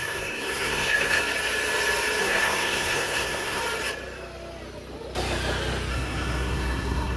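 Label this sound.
rooster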